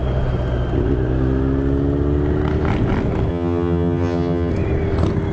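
Kawasaki Z900's inline-four engine through a Mivv Suono aftermarket exhaust, running steadily and then accelerating about a second in, its pitch rising and then holding steady, over a constant rush of wind noise.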